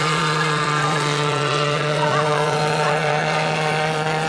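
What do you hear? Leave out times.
A radio-controlled scale UH-1 Huey model helicopter in flight: its small glow engine and rotors make a steady, high-pitched whine with many even tones.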